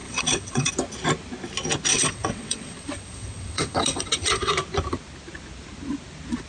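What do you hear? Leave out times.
Irregular clicks, clinks and short scrapes of small steel grease-gun parts (washer, barrel, nut and plunger rod) being handled and fitted together by hand, with quiet gaps between them.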